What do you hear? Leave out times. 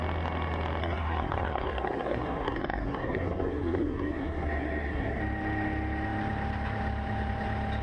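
Caterpillar 299D XHP compact track loader running and travelling, heard close up from its side.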